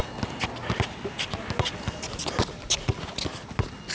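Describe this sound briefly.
Basketball dribbled repeatedly on a hard court.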